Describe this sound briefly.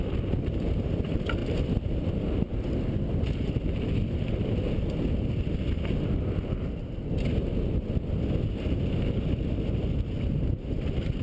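Wind rumble on the microphone of a camera worn by a mountain biker riding fast downhill, mixed with the tyres running over a dry, stony dirt trail.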